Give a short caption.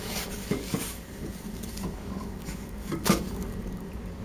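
Steady low hum of the wood gasifier boiler's induced-draft blower, with a few scattered sharp knocks and clicks.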